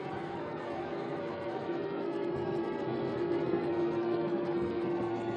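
Steady road and engine drone heard inside a car cabin at freeway speed, with a steady hum that grows a little stronger about one and a half seconds in.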